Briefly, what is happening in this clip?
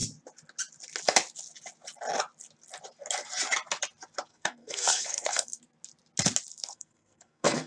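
Plastic shrink wrap on a trading-card box crinkling and tearing in irregular bursts as gloved hands work it open, with sharp knocks of cardboard boxes handled on the table. A faint steady hum runs underneath.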